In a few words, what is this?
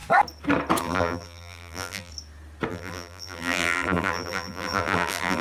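dog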